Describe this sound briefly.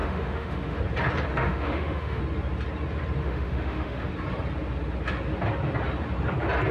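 Kobelco crawler excavator's diesel engine running steadily under digging load.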